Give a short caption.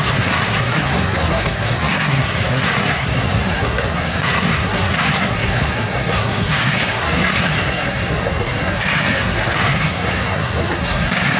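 Norfolk Southern freight train's cars rolling past.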